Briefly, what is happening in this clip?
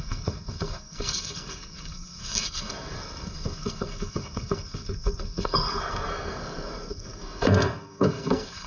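Crank pulley being worked off the crankshaft snout by hand: low metal scraping and rustling.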